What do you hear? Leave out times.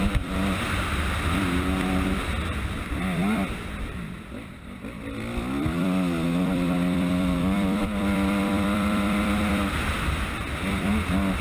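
Honda CRF250R's single-cylinder four-stroke engine running hard under load, its revs rising and falling as the throttle and gears change.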